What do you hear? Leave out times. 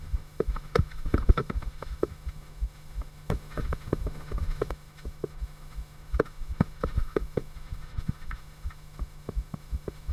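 Mountain bike rattling down a rough, rocky trail.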